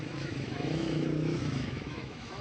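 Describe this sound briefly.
Street ambience.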